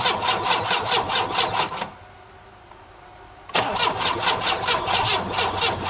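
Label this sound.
car starter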